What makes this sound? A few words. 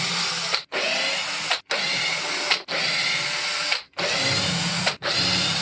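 cordless drill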